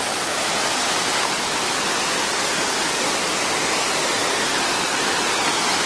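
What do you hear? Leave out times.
Steady rushing hiss of a waterfall, falling water heard across the gorge.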